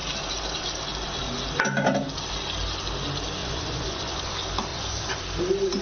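Tomato curry gravy sizzling in a pan on the stove, with a sharp clink about one and a half seconds in. Near the end a spoon begins stirring freshly added potato pieces through the gravy.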